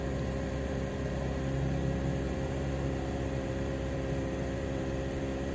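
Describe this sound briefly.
Mazda CX-5's 2.0L Skyactiv four-cylinder engine idling steadily in Park, heard inside the cabin as a constant low hum.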